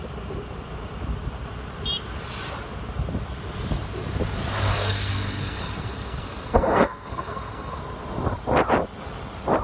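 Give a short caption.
Honda Activa 5G scooter's 110 cc single-cylinder engine and tyres running steadily on the road, under a low rumble of wind on the microphone.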